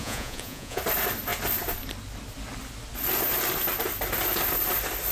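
Steel chain rattling and clinking as it is paid out and dragged along the soil, in one stretch about half a second in and a longer, louder one from about two and a half seconds in.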